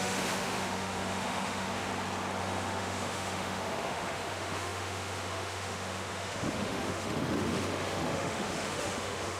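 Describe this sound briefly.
A fishing ferry boat's engine runs steadily as it holds the boat's bow against the shore rocks, with waves washing and wind.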